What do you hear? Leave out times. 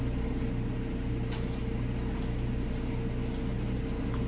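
A steady mechanical hum with a faint constant whine, unchanging throughout, with a few faint ticks.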